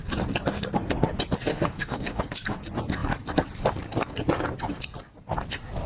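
Close-miked chewing of crunchy peanut chili sauce, with many rapid wet crunches and mouth clicks and a brief lull about five seconds in.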